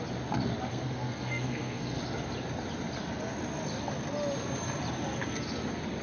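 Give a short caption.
Open-air market ambience: a steady background of street and crowd noise.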